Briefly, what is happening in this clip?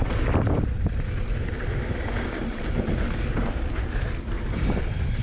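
Wind buffeting the microphone as a mountain bike rolls fast down a dry dirt trail, with a steady low rumble from the tyres on the dirt.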